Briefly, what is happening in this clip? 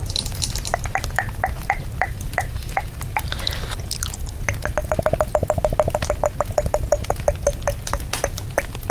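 Wet tongue clicks and mouth noises made right at the silicone ear of a 3Dio binaural microphone, as in ASMR tongue flutters and ear eating.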